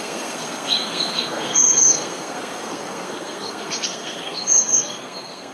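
Outdoor background ambience: small birds chirping in short high groups of calls over a steady soft hiss, starting to fade out near the end.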